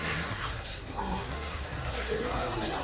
Sec., Changping Rd., Beitun Dist., Taichung City - Walking in a small alley
Walking through the market, Walking in a small alley
22 March, ~10:00